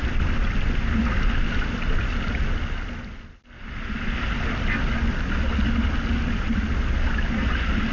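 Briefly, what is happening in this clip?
Water rushing and splashing along the hull of a Hanse 355 sailing yacht under sail, with wind rumbling on the microphone.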